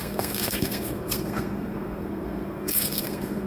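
A cardboard mailer wrapped in packing tape being picked up and turned over by hand: a few scattered soft rustles and taps over a faint steady hum.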